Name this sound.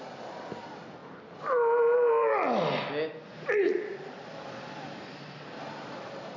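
man groaning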